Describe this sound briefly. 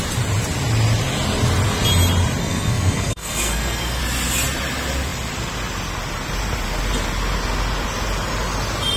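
Street traffic.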